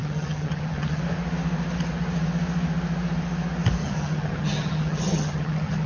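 A steady low machine hum, unchanging in pitch, with a single brief knock about three and a half seconds in.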